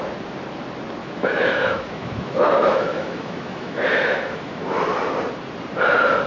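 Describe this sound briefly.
A woman's audible breathing under exertion while lifting a dumbbell.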